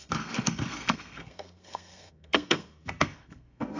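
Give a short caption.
Close-up kitchen restocking sounds.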